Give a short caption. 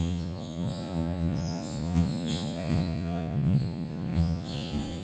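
Indoor basketball game: the ball repeatedly bouncing on a sprung wooden court, with players' indistinct shouts and calls and short high squeaks, all echoing in a large hall.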